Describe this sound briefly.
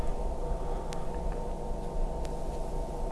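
Steady low background hum.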